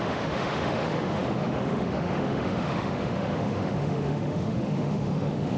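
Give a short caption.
Jet aircraft engine noise: a deep, steady rushing sound with a low hum.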